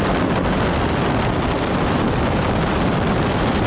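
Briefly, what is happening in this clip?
Onboard sound of a turbine-powered unlimited hydroplane running hard at speed: a steady, loud engine and water rush with wind buffeting the microphone.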